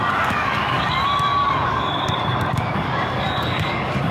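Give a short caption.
Din of a busy indoor volleyball hall: many voices of players and spectators from several courts, short sneaker squeaks on the sport court, and sharp smacks of the volleyball.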